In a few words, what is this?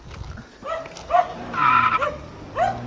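car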